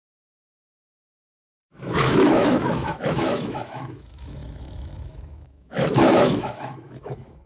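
Two loud animal roars, one about two seconds in and another about four seconds later, each lasting a second or two.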